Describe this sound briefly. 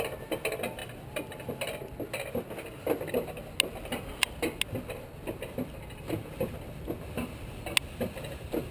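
Alpine coaster sled running on its steel rails.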